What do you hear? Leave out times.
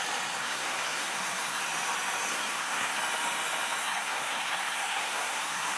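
CNC plasma torch cutting steel plate: the plasma arc's loud, steady hiss.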